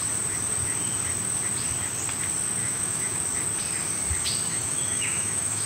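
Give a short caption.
Amazon rainforest ambience: a steady, high insect drone runs throughout, with brief bird chirps scattered through it.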